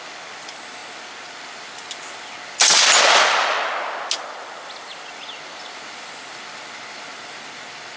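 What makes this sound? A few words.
rifle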